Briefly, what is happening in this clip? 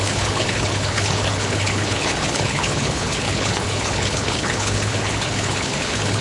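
Steady rain falling into a sheet of standing water on a flat rooftop: a dense, even hiss of drops splashing on the water's surface. A low hum underneath swells and fades.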